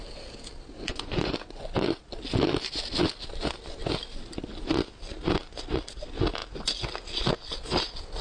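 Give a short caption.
Crushed ice being bitten and chewed: a dense, rapid run of sharp crunches.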